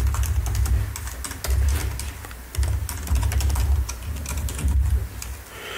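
Computer keyboard typing: an irregular run of key clicks with short pauses between bursts.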